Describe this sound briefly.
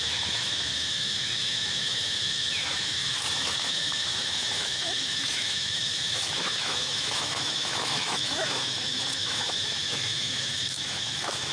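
Steady, high-pitched drone of insects calling in chorus, with scattered crackles of dry leaves as a monkey forages in the leaf litter.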